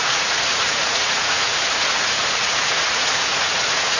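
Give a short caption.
Heavy rain falling steadily on stone and concrete, a dense even hiss.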